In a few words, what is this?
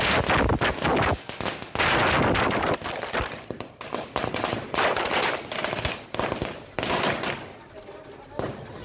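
firecracker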